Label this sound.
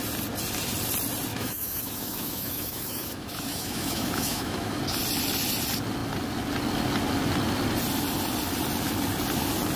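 wood lathe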